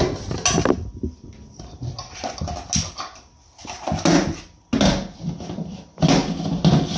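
Knocks and scrapes as a nonstick inner pot is set down into a Crock-Pot Express multicooker base. The plastic pressure lid is then fitted and turned into place, with several short clacks; the loudest comes near the end.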